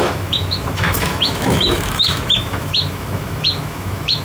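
Hatching chicken chick peeping over and over in short high cheeps, about two or three a second, with a few soft knocks in the first two seconds and a low steady hum underneath.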